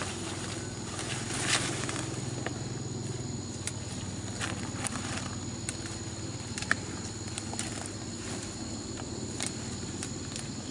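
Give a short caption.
Leaves and vines rustling and stems snapping as wild forest greens are picked by hand from dense undergrowth.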